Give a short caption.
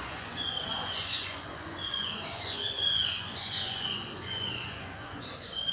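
Crickets chirring in a steady high-pitched drone.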